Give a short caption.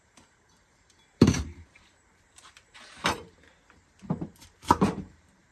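A few scattered knocks and clatters of things being handled.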